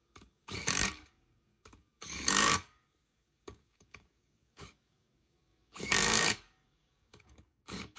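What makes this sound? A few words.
impact wrench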